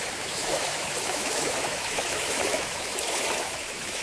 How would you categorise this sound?
Soundscapes > Nature